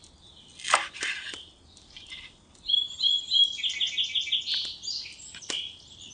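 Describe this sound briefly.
Small birds chirping and singing in short bursts, with a chef's knife striking a wooden cutting board a few separate times.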